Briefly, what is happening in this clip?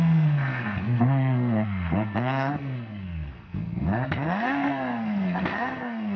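Rally car engines revving hard through corners, pitch climbing and dropping over and over with gear changes and throttle lifts, across several short clips cut together. Tyres squeal as the cars are driven sideways through the bends.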